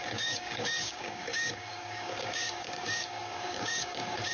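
Cordless drill/driver backing out the Phillips screws that hold a subwoofer's plate amplifier, its motor running in many short bursts, two or three a second.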